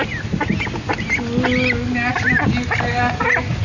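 Young ducks peeping and calling, a rapid run of short, high, rising calls, with a longer, lower call held for most of a second about one and a half seconds in.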